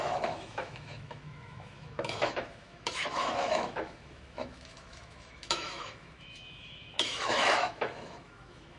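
Flat wooden spatula scraping and turning thick cooked rice in a large metal pot, in short strokes every second or two. It is the final mixing of bhuna khichuri that is just done.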